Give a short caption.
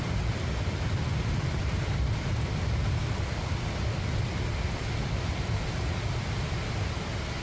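Steady rain falling.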